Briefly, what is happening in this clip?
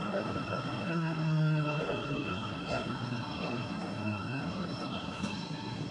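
Daegu Metro Line 2 subway train running through a tunnel: a steady rumble of wheels on rail with several thin, steady high-pitched tones held over it.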